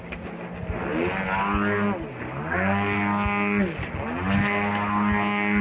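Gas engine of a 111-inch Aeroplus Edge giant-scale RC aerobatic plane in flight: a GP123 with rear-exit canister mufflers turning a 27x11 carbon-fiber Falcon propeller. The engine note falls away and climbs back up about three times.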